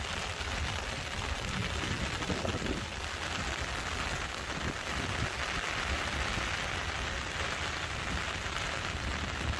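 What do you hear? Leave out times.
Heavy cyclone rain pouring steadily onto flooded ground and open water, a dense even hiss with a low rumble underneath.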